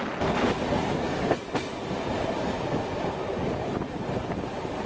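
Diesel-hauled passenger train running, heard from an open carriage window: a steady rush of wheel and rail noise with some clatter from the wheels on the track.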